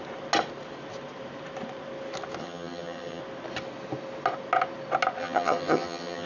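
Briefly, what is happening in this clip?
Small metal parts clinking and tapping as they are handled.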